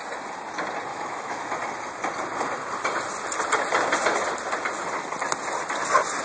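Two dogs pushing through snow-covered brush: twigs rustling and snow crunching in many small clicks, with a few short dog noises near the end.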